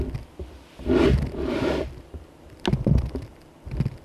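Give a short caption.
Camera handling noise: fingers and clothing rubbing and scraping against the camera and its mount in irregular bursts.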